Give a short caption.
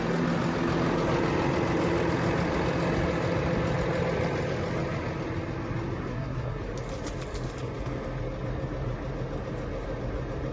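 New Holland T7.220 tractor's diesel engine running, heard from the cab.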